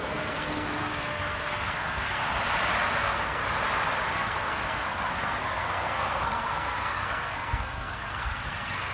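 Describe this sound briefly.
Honda Civic 1.5-litre turbocharged four-cylinder idling steadily through a muffler-deleted dual exhaust.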